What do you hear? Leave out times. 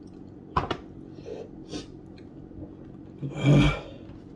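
Close-up eating sounds: crunchy chewing of a fried chicken wing.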